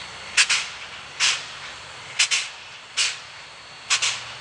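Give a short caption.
Steam-driven air pump of a PKP Pt47 steam locomotive working while the engine stands.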